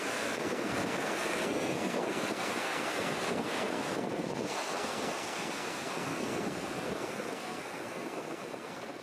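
Ocean surf breaking and washing up a sandy beach, with wind buffeting the microphone. The sound grows fainter near the end.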